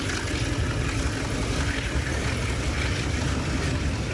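Long freight train of loaded log wagons rolling past, a steady low rumble with a rushing noise over it.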